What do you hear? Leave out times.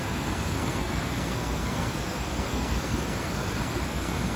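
Water of the Friendship of Peoples fountain's many jets falling into its basin: a steady, even rush of splashing water.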